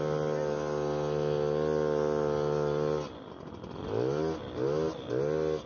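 Small two-stroke engine of a motorized bike running at a steady speed under way. About three seconds in the throttle closes and the engine is revved up and down three times.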